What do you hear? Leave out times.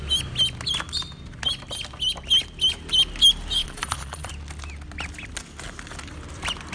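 A group of ducklings peeping, a rapid string of short, high peeps.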